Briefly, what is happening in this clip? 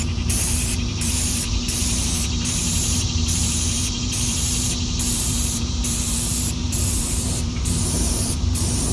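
Aerosol spray-paint can hissing as a coat of paint goes onto a door.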